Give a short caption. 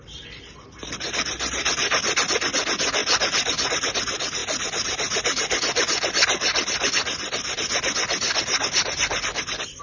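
Hand-held nail file rasping back and forth across a false nail.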